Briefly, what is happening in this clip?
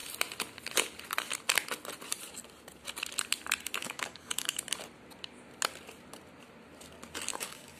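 Foil inner pack of a cardboard tea carton crinkling as it is handled.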